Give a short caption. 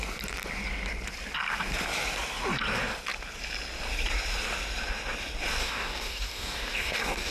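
Seawater splashing and rushing over a waterproof-housed GoPro on a surfboard as it goes through breaking surf and whitewater, with a steady low rumble and several louder, irregular splashes.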